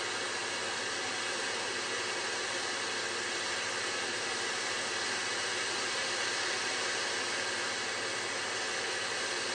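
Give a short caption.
Gas torch flame burning with a steady, continuous hiss, heating a brass joint for silver soldering.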